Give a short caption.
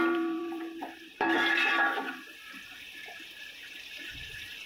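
A metal spoon scraping and knocking against a large metal cooking pot while stirring sliced onions frying in ghee, several strikes ringing on briefly.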